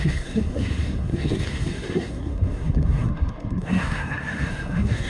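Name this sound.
fishing reel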